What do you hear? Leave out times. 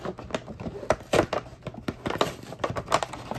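Clear plastic blister pack crinkling and crackling as it is pried and torn away from its cardboard backing card, the card tearing unevenly.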